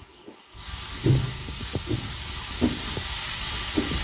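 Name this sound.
compressed air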